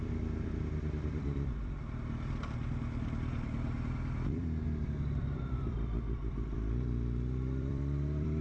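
Yamaha FZ8's inline-four engine running as the motorcycle is ridden at low speed. Its pitch steps down and up a few times with the throttle, and the sound cuts off suddenly near the end.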